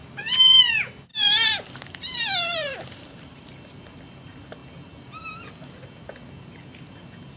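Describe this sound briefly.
Young kittens mewing.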